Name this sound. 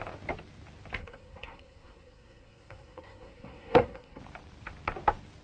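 wooden barrel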